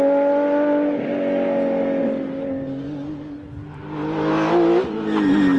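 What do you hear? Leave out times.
A succession of Porsche 911 rally cars' flat-six engines driven hard. Each car revs up through the gears with the pitch climbing and dropping back at each shift.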